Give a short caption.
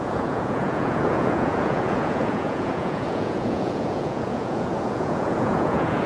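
Heavy ocean swell breaking over volcanic rocks: the steady noise of crashing surf and churning foam.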